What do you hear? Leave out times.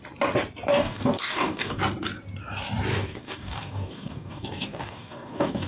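Eating rice and meat curry by hand: fingers mixing and scooping rice against a plate, making many short, irregular clicks and scrapes, with chewing of big mouthfuls.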